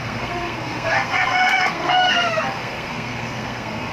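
A rooster crowing once: a single call beginning about a second in and lasting about a second and a half, its last part falling slightly in pitch.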